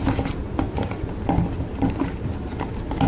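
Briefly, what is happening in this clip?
Hands working salt and turmeric into raw hilsa fish heads in a plastic tub: irregular soft knocks and clicks as the heads are turned and rubbed.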